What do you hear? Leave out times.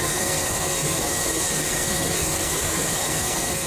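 Harvested paddy rice pouring through a gridded intake grate into a pit, a steady loud hiss of falling grain over the hum of mill machinery.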